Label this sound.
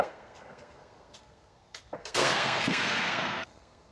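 rifle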